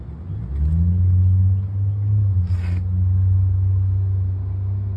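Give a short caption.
Low outdoor rumble.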